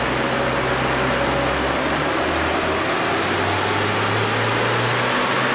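Mitsubishi Lancer Evolution's turbocharged four-cylinder engine running under load on a chassis dyno, its revs climbing slowly and steadily as in a dyno pull, with a high whine rising along with it. The sound cuts in suddenly just after the start.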